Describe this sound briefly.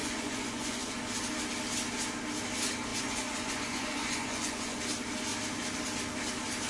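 Car-wash pressure-washer pump motor running with a steady hum.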